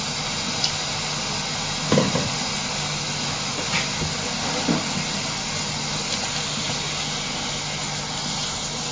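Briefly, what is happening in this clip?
Thin slices of meat sizzling in sukiyaki sauce in a frying pan: a steady hiss that grows gradually louder as more slices go in and the pan heats. A few short clicks from the chopsticks tapping the pan.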